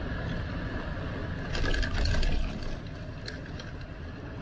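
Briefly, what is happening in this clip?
Bicycle on the move: steady wind and rolling noise with a dozen or so irregular sharp knocks and rattles as the bike and its camera mount jolt over bumps.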